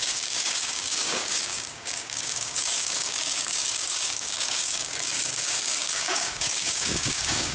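Clear plastic wrapping crinkling and crumpling in irregular bursts as hands handle the plastic-wrapped handlebar of a brushcutter.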